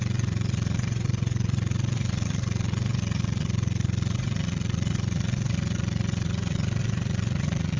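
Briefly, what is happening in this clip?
Motorboat engine running steadily while under way, a constant low hum with the hiss of water and wind over it.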